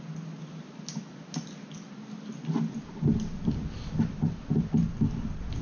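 A hand mixing rice and curry on a steel plate, with soft clicks and squishes. About halfway in a low rumble comes in beneath a run of dull thumps, about three or four a second.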